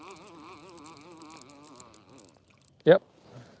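Conventional fishing reel being cranked to bring in line, a faint wavering whine over the first couple of seconds. A brief vocal sound about three seconds in.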